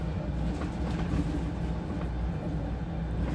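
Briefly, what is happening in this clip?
Wright-bodied Volvo bus running, heard from inside the saloon: a steady engine drone with a few sharp knocks and rattles, spread through the run, from fittings that the uploader reports as faulty, with loose seats and a floor that moves.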